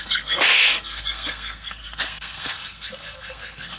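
One loud open-hand slap, a short smack of noise lasting a fraction of a second, just over half a second in; after it only low background noise.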